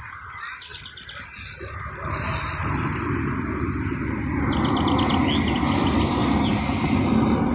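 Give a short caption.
Fishing reel being wound while a carp is played on a bent feeder rod.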